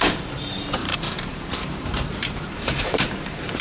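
A handful of sharp plastic clicks and knocks, the loudest just after the start, as a small screwdriver pries the glued-in keyboard of an HP 540 laptop up out of its case.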